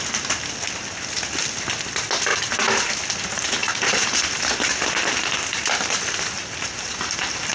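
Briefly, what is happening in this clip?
Ice breaking off thawing, ice-coated tree branches and falling onto crusted snow: a constant crackling patter of small pieces.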